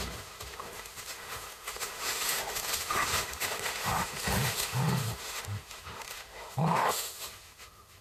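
Two Rottweilers play-growling in short low rumbles while they tug at a stick between them, with one loud outburst about six and a half seconds in. Leaves and twigs crackle under their feet and the stick.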